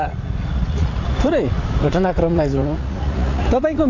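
A person talking in short phrases over a steady low rumble of road traffic.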